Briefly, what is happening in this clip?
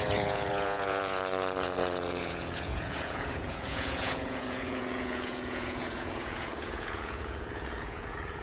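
Single-engine propeller light aircraft flying low passes one after another, their piston engines and propellers droning. The pitch falls as each plane goes by, and the sound changes abruptly between passes.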